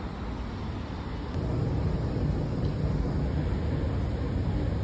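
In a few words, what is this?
biting fruit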